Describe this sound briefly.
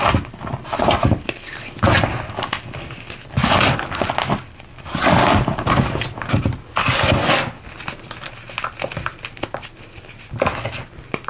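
Gym chalk and cornstarch chunks crumbled and squeezed by hand, the powder sifting through the fingers: irregular soft crunching and crumbling.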